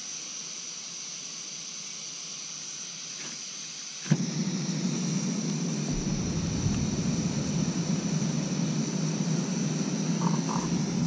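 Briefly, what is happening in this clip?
Small MSR backpacking stove on an IsoPro isobutane canister: gas hissing from the opened valve.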